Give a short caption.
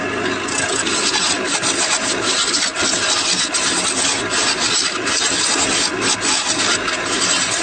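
A hand-held turning tool cutting a spinning log of wet, freshly felled elm on a wood lathe: a continuous hissing scrape of steel peeling shavings. The hiss lets up briefly a few times.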